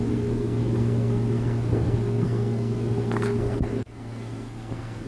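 Boat's electric trolling motor humming steadily, with a few light knocks and a click; the hum drops off abruptly about three and a half seconds in.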